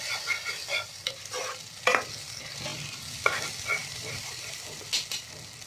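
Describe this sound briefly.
Eggs sizzling as they fry with peas and onion masala in a black non-stick wok, stirred and scrambled with a white plastic spatula that scrapes and taps against the pan in irregular strokes.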